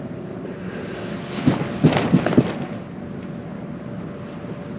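Tent fabric struck from inside by hand a few times in quick succession, a short run of dull pops about two seconds in.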